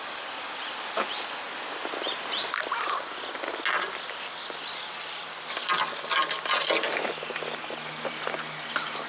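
A few sharp clicks and knocks, the loudest about three and a half seconds in and a quick cluster around five and a half to six and a half seconds in, over quiet outdoor ambience with a few faint bird chirps. A faint steady low hum comes in about five and a half seconds in.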